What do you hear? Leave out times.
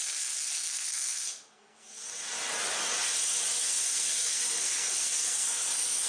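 Primeweld TIG 225X welding arc hissing steadily as a steel cylinder is TIG-welded to a plate.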